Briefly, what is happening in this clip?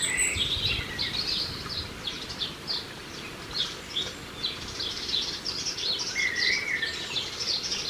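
Garden birds chirping: a dense, continuous run of short high chirps, with several lower warbled phrases now and then, over a steady low background noise.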